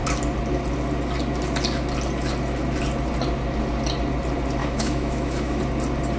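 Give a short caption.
A person chewing a buttery seafood boil close to the microphone: soft, wet, squishy mouth sounds and small scattered clicks over a low steady hum.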